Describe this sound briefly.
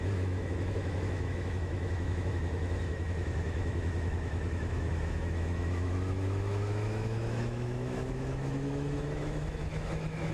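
Honda CBR600 F4i's inline-four engine pulling.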